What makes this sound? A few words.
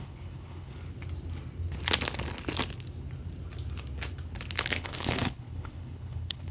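plastic packaging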